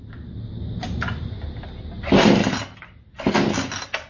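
Recoil starter of a Jonsered chainsaw being pulled for a cold start, with the choke on and the decompression valve open: a light tug, then two hard pulls about a second apart. The engine does not catch and run.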